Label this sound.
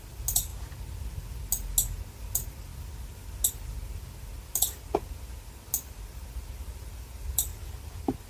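computer mouse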